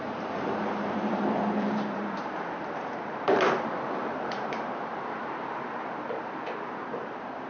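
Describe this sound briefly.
Hand tools working on a car battery's terminal clamps and hold-down: scattered sharp metallic clicks and clanks of a ratchet and socket.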